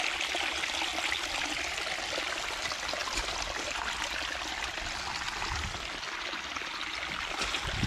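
Muddy rainwater running down a tyre rut in a gravel farm track, a steady trickle of surface runoff after heavy rain. Some low rumbling comes in near the end.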